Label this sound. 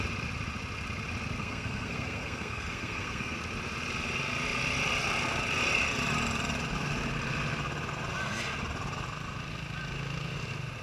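dirt bike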